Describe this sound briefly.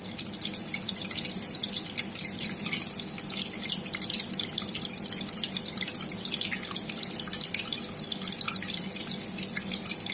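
Reef aquarium water trickling and dripping steadily, thick with tiny splashes, over a steady low hum from the tank equipment.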